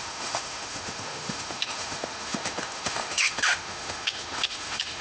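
Horse's hooves striking hard ground: sharp, scattered clip-clops, then an even run of about three a second near the end.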